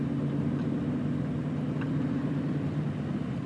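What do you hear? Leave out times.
Diesel lorry engine running on the road.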